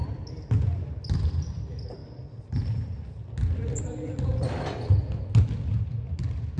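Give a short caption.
A basketball bouncing repeatedly on a hardwood gym floor during a game, with players' voices calling out and short high squeaks of sneakers, all echoing in a large hall.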